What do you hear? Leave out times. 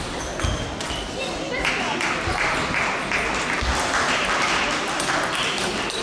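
Table tennis balls clicking off bats and tables in a run of short, sharp ticks, over the steady chatter of a crowd in a sports hall.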